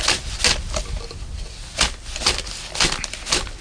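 A can of thick cherry pie filling being shaken and knocked to get it out into a plastic zip-top bag: about six sharp knocks and clicks, irregularly spaced.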